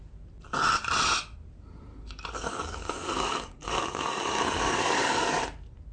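Aerosol whipped-cream can spraying cream, in three loud hissing bursts: a short one about a second in, then two long ones from about two and a half seconds until near the end.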